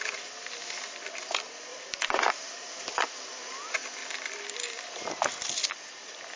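Hands working speaker wire and plastic trim panels under a car's rear parcel shelf: scattered clicks and rustles, loudest as a quick run of sharp clicks about two seconds in and a single sharp click a second later.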